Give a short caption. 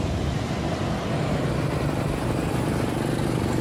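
Hoosier Hurricane's wooden roller coaster train running along its track.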